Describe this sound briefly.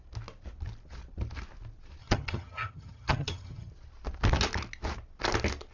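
Thick white fluffy slime being stretched, pressed and squeezed by hand, giving dense, irregular crackling and popping.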